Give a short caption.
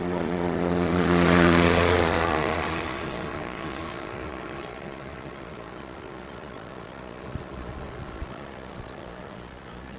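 A motor vehicle passes by.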